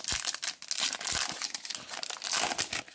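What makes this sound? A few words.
card pack wrapper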